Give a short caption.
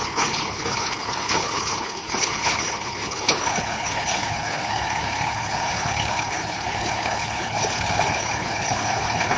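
Eicher 548 tractor's three-cylinder diesel engine running steadily under load, driving a rotavator whose blades churn through the soil.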